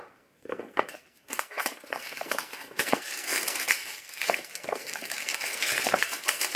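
A network card's cardboard retail box being opened by hand, its plastic packaging crinkling and rustling continuously; a sharp click right at the start.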